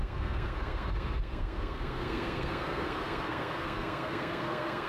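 Boeing 747-8 freighter's four GEnx jet engines running as it rolls out along the runway after landing: a continuous noise, gusty and heavy in the low end for the first couple of seconds, then steadier with a faint hum coming through.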